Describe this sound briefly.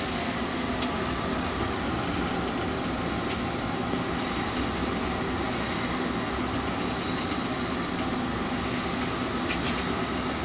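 Steady low rumble and hum of a Long Island Rail Road M3 electric railcar, heard from inside its small stainless-steel restroom, with a few faint clicks and rattles scattered through it.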